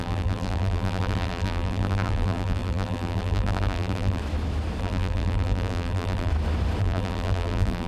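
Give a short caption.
Airbus A380 on its takeoff roll, heard from inside the cabin: a loud, steady low rumble of the engines at takeoff thrust and the wheels on the runway.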